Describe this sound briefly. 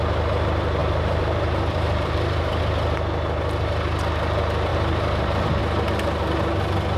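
John Deere backhoe loader's diesel engine running steadily.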